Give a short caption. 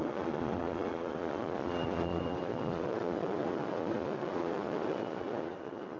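Wind buffeting the microphone, loud and gusty. Above it, the thin high whine of the radio-controlled Piper Cub's motor and propeller drifts slightly up and down in pitch as the model flies overhead.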